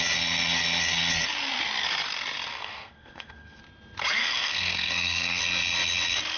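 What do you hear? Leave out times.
DeWalt angle grinder grinding down welds on a car's steel firewall, a steady motor whine with the disc rasping on the metal.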